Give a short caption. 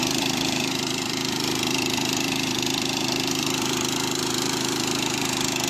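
The 208 cc single-cylinder four-stroke OHV engine of a Tiger GT800 mini power tiller running steadily while its rotary tines till soil, its pitch wavering a little.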